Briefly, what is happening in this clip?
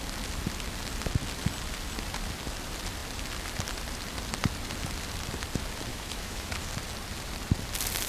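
Wet snow falling and landing on tent fabric and branches: a steady hiss with many light scattered ticks, changing level a few times.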